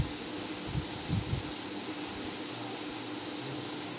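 Steady background hiss of room noise with a faint low hum, and a few soft low thumps in the first second and a half.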